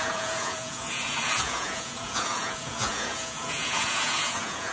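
Upright vacuum cleaner running, its hose wand drawn over a cat's fur: a steady motor whine under a rushing suction hiss that swells and eases several times.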